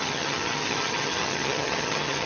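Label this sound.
band saw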